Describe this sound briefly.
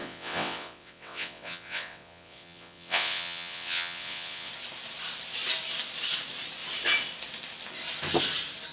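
Beaten egg, tomato and onion omelette mixture frying in a little oil in a frying pan, with a utensil scraping and clinking against the pan.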